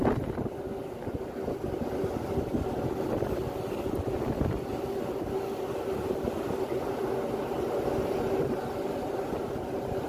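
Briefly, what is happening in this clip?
Ship's engine and machinery hum under way, a steady low drone with a few held tones, mixed with wind rushing across the open deck.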